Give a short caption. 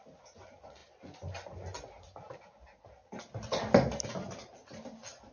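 Puppies playing on a hardwood floor: claws clicking and scrabbling on the boards throughout.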